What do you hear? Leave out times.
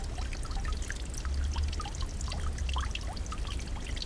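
Steady trickle of running water, full of small splashing ticks, over a low rumble.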